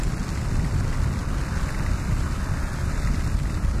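Yamaha XTZ 250 motorcycle riding steadily through rain on a wet road: an even rush of wind and tyre spray with a heavy low rumble underneath.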